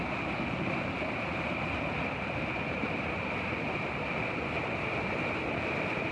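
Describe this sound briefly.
River rapids: white water rushing steadily over rock ledges.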